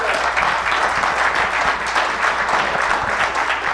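Church congregation applauding: many hands clapping steadily together.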